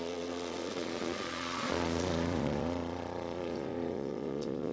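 Off-road rally 4x4's engine revving hard as it launches from the start line and passes close by. Its pitch dips sharply about one and a half seconds in, then climbs again as it accelerates away.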